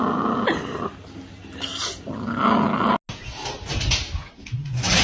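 Siberian husky growling and grumbling, with one sharp falling squeal about half a second in. The sound drops out abruptly, then a burst of hissing noise follows near the end.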